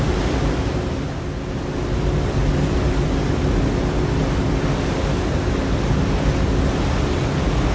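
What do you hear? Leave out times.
Steady drone of a ferry's engines, with a few held low hum tones under a wash of wind and rushing water.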